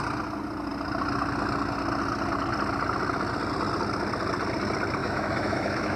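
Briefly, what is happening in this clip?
Class 37 diesel locomotive's English Electric V12 engine running with a steady throb as the locomotive hauls its coaches out of the station.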